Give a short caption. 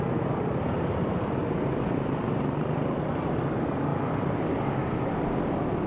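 Many motorcycle engines running together in slow, packed traffic, a loud steady mix.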